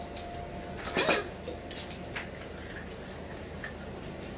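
Scattered light taps and clinks of small hard objects, with one louder brief sound about a second in, over a steady low hum.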